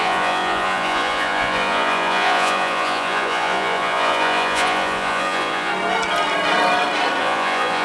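Church bells ringing continuously, many bells sounding over one another in a steady peal.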